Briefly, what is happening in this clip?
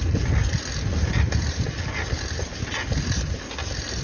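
Wind and riding rumble buffeting the microphone of a phone carried on a moving bicycle.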